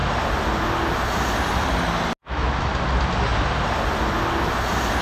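Steady city street traffic noise, the dense rumble of cars and buses going by. It cuts out for a split second about two seconds in, then resumes.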